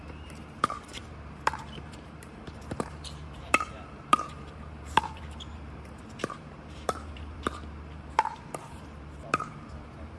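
Pickleball paddles hitting the plastic ball back and forth in a doubles rally, with the ball bouncing on the hard court between some shots. It comes as a string of sharp pops with a short ring, roughly one every half second to a second.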